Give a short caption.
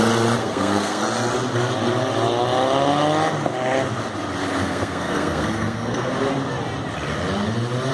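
Car engines revving hard during burnouts and doughnuts, the pitch climbing and dropping again and again.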